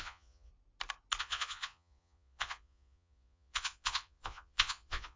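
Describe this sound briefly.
Typing on a Tentaku mechanical-switch calculator with GMK keycaps over a mix of lubed Gateron Brown and clicky Kailh Box White switches: sharp key clacks in short quick runs with brief pauses between them.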